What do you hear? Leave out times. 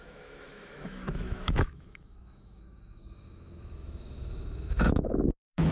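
Jet ski engine running with rushing water, heard across several short spliced clips.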